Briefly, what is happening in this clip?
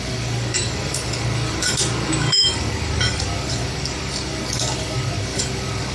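Steel clamp pieces and spanners clinking against each other and the metal fitting on a flour-mill stone as they are handled. A handful of clinks, each with a short ring.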